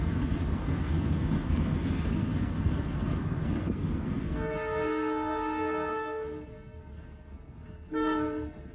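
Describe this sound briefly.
Canadian Pacific diesel freight locomotives rumbling past close by, with a loud, low engine sound.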